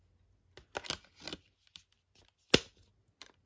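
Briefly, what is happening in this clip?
Discs being popped off and pressed onto the centre hubs of a steelbook's clear plastic disc trays: sharp plastic clicks and snaps with light clattering.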